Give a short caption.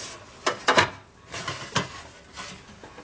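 Lid of a decorated metal box opened and the things inside handled.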